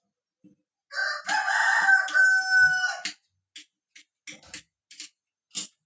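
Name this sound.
rooster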